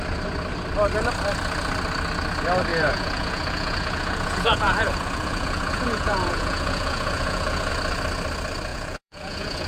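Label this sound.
bus engine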